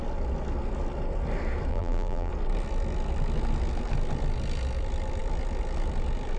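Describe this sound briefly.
Wind buffeting the microphone of a camera mounted on a moving road bike, with tyre noise on rough asphalt.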